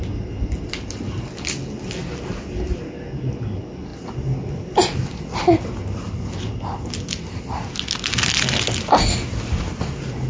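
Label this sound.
crinkle toy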